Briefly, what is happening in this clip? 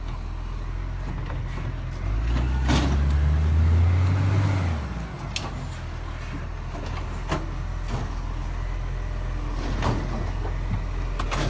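Garbage truck's diesel engine idling.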